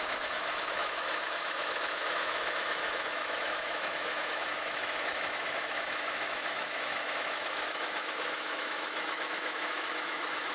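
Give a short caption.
Honda Civic del Sol four-cylinder engine idling with a repeating "sip-sip-sip" squeak, loudest at the timing cover, just after a new timing belt, water pump and tensioner were fitted.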